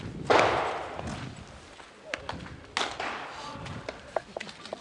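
Baseball practice: sharp knocks and thuds of balls being hit and caught, with a loud crack about half a second in and another about three seconds in, over faint voices of onlookers.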